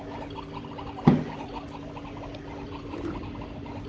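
A single sharp knock of plastic toy dishes about a second in, over a steady low hum and faint repeated little chirps.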